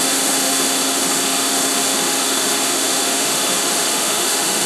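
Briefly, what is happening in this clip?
Large boring mill spindle turning a Sandvik damped boring bar at about 800 RPM, its finishing head with a TCMT cermet insert finish-boring a 130 mm hole: a steady, even machine hum carrying one constant tone.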